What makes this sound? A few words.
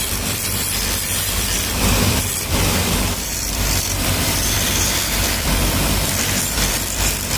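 grinding wheel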